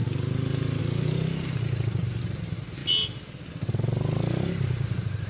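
Small motorcycle engine running close to the microphone, getting louder in two stretches, the second about three and a half seconds in. A short high beep comes about two and a half seconds in.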